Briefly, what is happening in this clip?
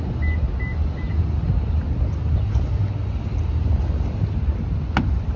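Steady low rumble of a vehicle on the road.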